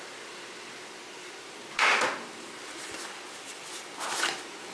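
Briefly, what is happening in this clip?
Cardboard packaging and the underwear inside being handled by hand: light rustling of card and fabric.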